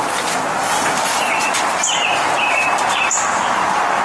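Light clicks and knocks of a half-round kiln shelf being handled and set in place inside an electric kiln, over a steady hiss. Several short high chirps come about two to three seconds in.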